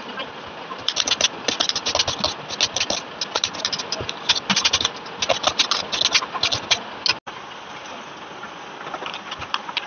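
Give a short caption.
Kitchen knife chopping red onion on a stone countertop: rapid, irregular knocks of the blade striking the stone.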